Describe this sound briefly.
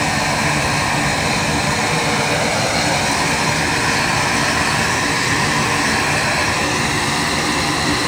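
Propane weed-burner torch burning with a steady, loud rushing roar.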